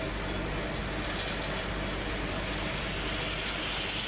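Snack pellet extrusion line machinery (extruder, cutter and conveyors) running with a loud, steady mechanical noise.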